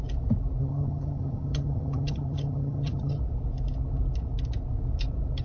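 Light plastic clicks and taps, a dozen or so scattered irregularly, as the dome light console and its bulb are handled and fitted, over a steady low rumble.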